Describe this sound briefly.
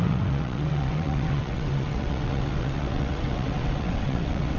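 Twin outboard engines running steadily as the boat cruises, heard from the enclosed helm as a low, even drone with hull, water and wind hiss.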